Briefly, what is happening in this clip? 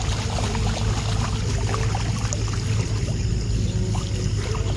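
Shallow muddy paddy water sloshing, trickling and splashing as rice seedlings are pulled up by hand from a flooded nursery bed.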